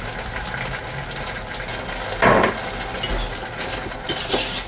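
A spoon stirring carrots and cauliflower in a steaming saucepan, over a faint steady hiss from the hot pan. There is one sharp knock about halfway through, and short scraping hisses near the end.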